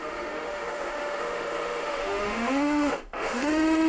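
Heng Long M1A2 Abrams RC tank's built-in sound unit playing its simulated engine start-up through its small speaker: a whine that builds and rises over about three seconds, breaks off briefly, then settles into a steady engine hum.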